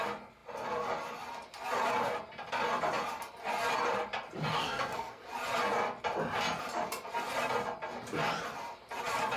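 Cable of a lat pulldown machine running over its pulleys, a rasping rub that swells and fades about once a second as the bar is pulled down and let back up.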